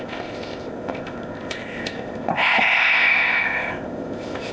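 People drinking from plastic cups: a short slurp, a few small clicks and a sharp knock, then a loud breathy sound of about a second and a half.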